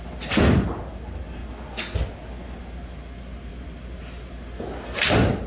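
Golf 7-iron shots hit off an artificial-turf mat in a screen-golf bay: a sharp club-on-ball strike about half a second in, and another strike near the end followed closely by a second smack, with a softer knock around one and a half seconds in.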